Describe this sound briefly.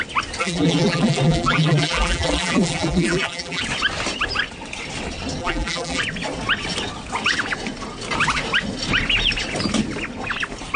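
Chukar partridge chicks scratching and pecking in gravelly litter: a busy run of small taps, scrapes and rustles, with a few louder knocks.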